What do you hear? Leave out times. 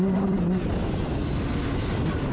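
Yamaha YXZ1000R side-by-side buggy's three-cylinder engine running.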